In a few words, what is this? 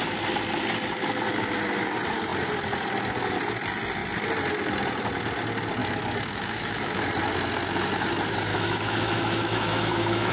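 bulldozer engine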